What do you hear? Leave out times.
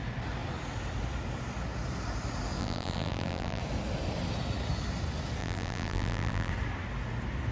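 Busy city road traffic.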